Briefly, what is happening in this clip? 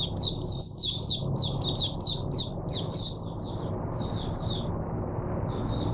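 Caged white-eye (mata puteh) singing: long runs of fast, high chirping notes in phrases, broken by a few short pauses.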